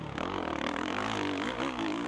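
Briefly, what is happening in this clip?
Motocross dirt bike engine under hard throttle, its revs climbing and dropping over and over as the rider accelerates out of turns and shifts, heard from a helmet-mounted camera.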